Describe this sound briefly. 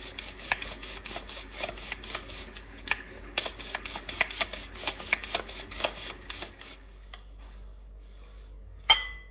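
Food-preparation handling sounds at a glass mixing bowl: scattered light clicks, taps and rustles.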